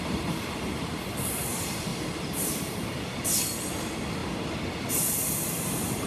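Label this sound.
freight train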